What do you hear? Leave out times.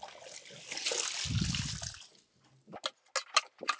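Plastic computer case parts being washed by hand in a sink of soapy water.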